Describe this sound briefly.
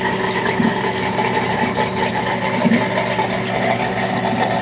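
Reef aquarium equipment running: a steady low hum from the tank's pumps over a constant wash of moving, trickling water.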